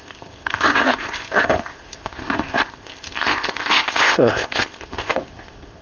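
A foil sachet being pulled open by hand: irregular crinkling and tearing of the foil in short bursts.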